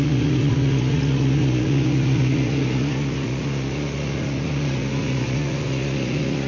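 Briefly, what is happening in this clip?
An engine running steadily with a low, unchanging hum.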